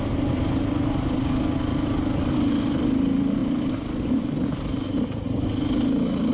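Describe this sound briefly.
Enduro motorcycle engine being ridden.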